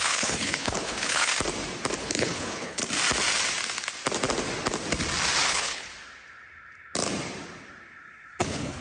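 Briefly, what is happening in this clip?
Fireworks and firecrackers going off: many sharp bangs and crackling bursts overlapping almost without pause.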